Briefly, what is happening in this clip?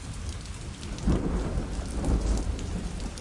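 Steady heavy rain pouring down, with a low thunder rumble underneath.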